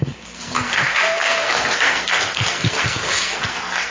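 Audience applauding, starting about a second in and thinning out near the end.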